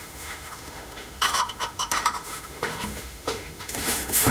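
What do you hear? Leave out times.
Handling noise from lifting and moving a large speaker driver in its cardboard box: a few short knocks and clinks with quiet between them.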